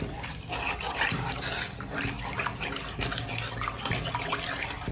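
Spatula stirring thick health-mix porridge cooking in a nonstick pan: irregular wet scraping and stirring strokes.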